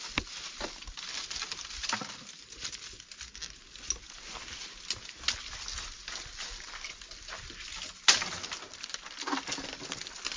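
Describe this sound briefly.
Oak leaves rustling and twigs and branches snapping and creaking as a man climbs through the canopy of an oak tree, with irregular sharp cracks.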